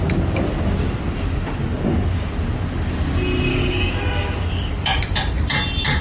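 Steady low rumble of street noise with a brief tone about three and a half seconds in, then a quick run of about six sharp knocks near the end.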